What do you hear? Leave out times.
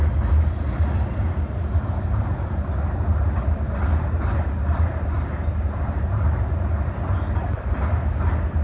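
A long BNSF freight train of empty oil tank cars rolling past with a steady low rumble and faint clicks from the wheels now and then.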